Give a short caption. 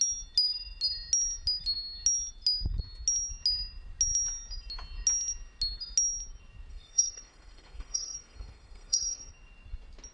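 Wind chimes tinkling.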